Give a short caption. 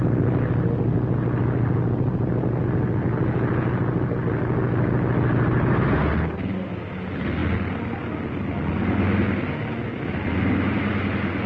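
Propeller biplane engine droning steadily in flight.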